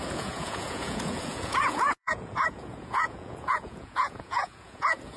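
A dog barking over and over, about two short barks a second, starting about two seconds in, over the steady rush of surf and wind.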